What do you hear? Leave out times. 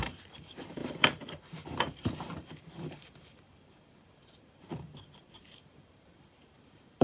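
Small clicks and taps of weathering chalks and a brush being picked up and handled on the workbench.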